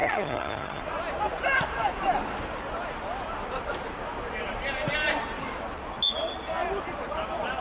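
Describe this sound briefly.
Footballers on an artificial-turf pitch shouting and calling to each other during play, with a few short thuds of the ball being kicked.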